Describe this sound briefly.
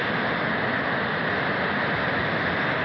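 Steady, even rushing of a muddy river in flood, a torrent carrying silt and debris.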